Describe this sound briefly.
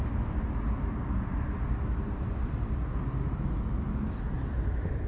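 Motor vehicle engine running amid a steady low outdoor rumble.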